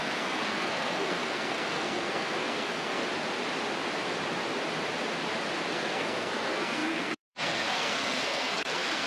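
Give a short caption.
Water rushing steadily over the rocks of a waterfall and its cascading stream.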